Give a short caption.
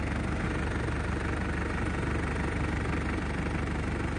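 Old van's engine idling steadily, heard close up in the open engine bay.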